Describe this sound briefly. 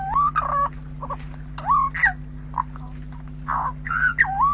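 A bird calling in three short bouts, its notes sliding up and down in pitch, over a steady low hum.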